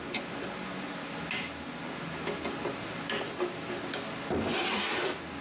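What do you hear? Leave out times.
Metal-on-metal clicks and scraping as a tool works the snap ring that holds the rear band drum out of its groove inside an A500 automatic transmission case.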